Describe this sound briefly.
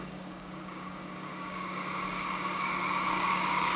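Long hissing draw on a box-mod e-cigarette, air and vapour pulled through the tank's atomizer as the coil fires.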